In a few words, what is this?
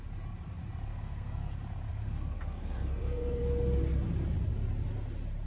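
truck engine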